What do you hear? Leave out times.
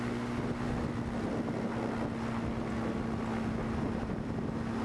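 Ultralight trike's engine and propeller.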